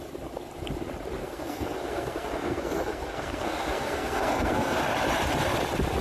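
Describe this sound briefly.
Small ocean waves surging into a narrow rocky channel and washing up over the sand.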